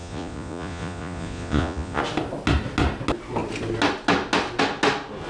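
A series of about ten sharp hammer and mallet taps on wood, starting about one and a half seconds in and coming faster in the second half: a tack hammer driving upholstery tacks, then a wooden mallet tapping a doweled panel together.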